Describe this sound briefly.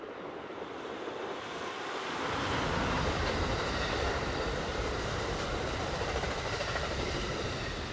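A train passing close by.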